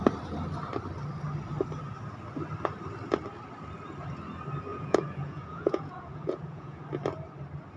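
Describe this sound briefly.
Wet mouth sounds of chewing a white paste with the lips closed: about a dozen sharp, irregular clicks and smacks over a steady background hum.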